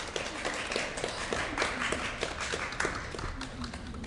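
A small group of people applauding, a fairly quiet patter of many quick, uneven hand claps.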